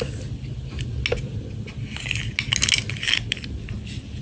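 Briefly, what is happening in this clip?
Small plastic princess dolls and a clip-on plastic dress being handled and snapped together.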